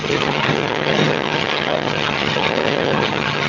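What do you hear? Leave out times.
Steam roller on the move, its steam engine running with many irregular knocks and clanks from the engine and the iron wheels and rollers on the road.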